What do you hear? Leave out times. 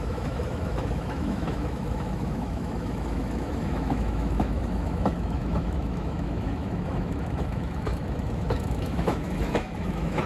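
Train ride heard from a carriage behind a Class 31 diesel locomotive.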